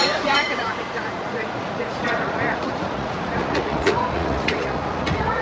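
Electric trolley car running on street track toward the listener, a steady rumbling haze with a few sharp clicks in the second half, while people's voices talk over it.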